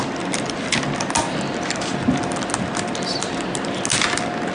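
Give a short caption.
Plastic speed-cube pieces clicking and snapping at irregular intervals as edges and corners are pressed into place during reassembly and set down on the table.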